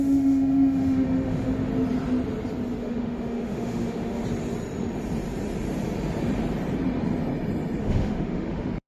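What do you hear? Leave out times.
Indian Railways passenger train moving past along the platform: coach wheels rumbling steadily on the rails.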